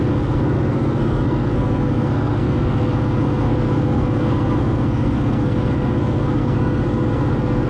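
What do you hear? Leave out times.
Antonov An-2's nine-cylinder radial piston engine and propeller droning steadily in climb, heard from inside the cabin.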